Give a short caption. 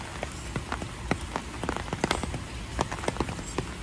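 Rain falling, with drops striking close to the microphone as many irregular sharp taps.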